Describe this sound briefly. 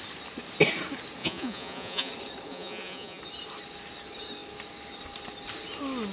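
Steady high-pitched chorus of insects.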